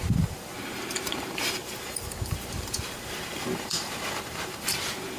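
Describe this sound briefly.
Small clicks and scratches of plastic and metal as a Hornby ringfield model-train motor is carefully pried apart by hand with a small screwdriver.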